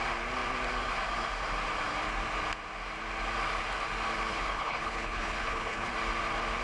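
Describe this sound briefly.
Dirt bike engine under way at speed, its pitch drifting up and down with the throttle.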